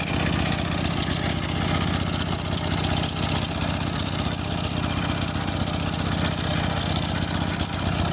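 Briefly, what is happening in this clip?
Kubota K75 hand tractor's single-cylinder diesel engine running steadily while its rotary tiller works the soil.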